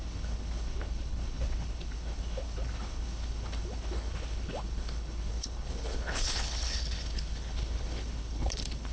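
A cast with a baitcasting reel: a sharp click about halfway through, then a short rush of the spool spinning and line paying out for under a second, and a few clicks near the end as the reel is handled again.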